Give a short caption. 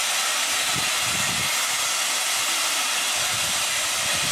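Steady hiss of steam escaping from a stationary WD Austerity 2-10-0 steam locomotive, from low at the front of the engine, easing off slightly as it goes.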